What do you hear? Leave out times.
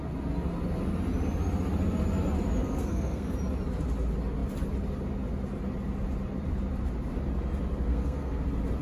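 Mercedes-Benz O405NH city bus heard from inside the passenger cabin: the rear-mounted engine and running gear give a steady low rumble.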